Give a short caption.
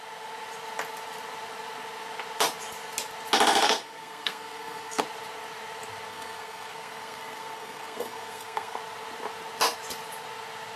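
Sharp clicks and knocks of canvas stretching work, a canvas being pulled and stapled onto a wooden frame, scattered irregularly.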